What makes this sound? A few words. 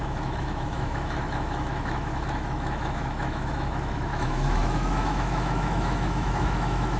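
scraper engine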